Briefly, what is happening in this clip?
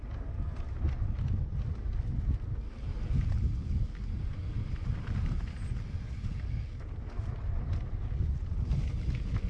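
Wind buffeting the microphone of a camera riding along on a moving mountain bike, a loud, uneven low rumble throughout.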